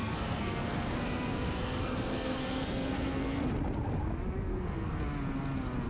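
IAME KA100 100cc two-stroke kart engine running at racing speed. Its pitch climbs slowly, drops sharply about three and a half seconds in, picks up briefly, then falls away again as the kart turns into a corner.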